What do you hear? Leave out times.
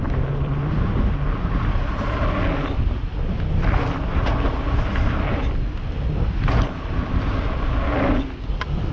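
Wind buffeting the microphone of a helmet camera as a mountain bike runs fast down a dirt and gravel trail, with tyre noise and a few sharp clacks from the bike over bumps.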